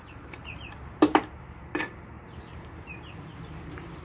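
Two or three sharp knocks, a small metal wax tin and brush being put down on a plywood workbench, about a second and two seconds in. Behind them, faint short bird calls keep recurring over a low steady hum.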